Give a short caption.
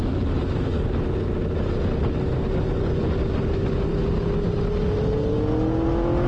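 Aprilia RSV4's V4 engine running under way, with a steady rush of wind and road noise.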